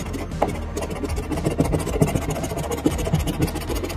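Scratch-off lottery ticket being scratched with a coin-like token: a rapid run of short rasping scrapes as the coating is rubbed off the play area.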